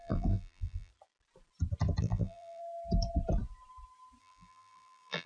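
Computer keyboard and mouse clicking: a few quick runs of key presses, then two sharp mouse clicks near the end. A faint steady tone hums underneath and steps up in pitch about three and a half seconds in.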